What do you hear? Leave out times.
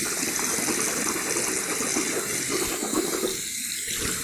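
Brief toothbrush scrubbing.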